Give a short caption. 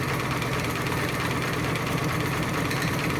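Freshly overhauled Sears Kenmore 148 series all-metal sewing machine sewing a zigzag stitch.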